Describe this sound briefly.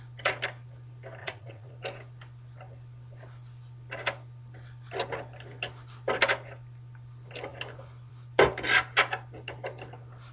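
Small plastic Calico Critters toy furniture and accessories being handled and set down: irregular clicks and taps.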